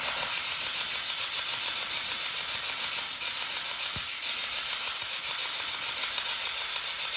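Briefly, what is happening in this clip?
Steady hiss of static during a silent wait.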